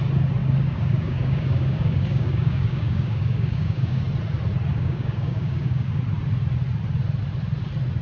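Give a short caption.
Steady low rumble.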